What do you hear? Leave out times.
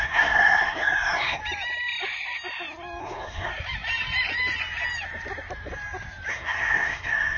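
Several gamefowl roosters crowing one after another, with clucking in between.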